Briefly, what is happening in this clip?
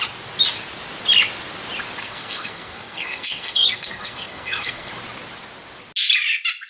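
Small parrots chirping and squawking in many quick, overlapping high calls.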